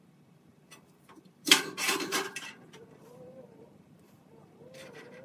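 A steel welding fixture square being handled on a steel welding table: a short metallic clatter, about a second long, starting a little over a second in.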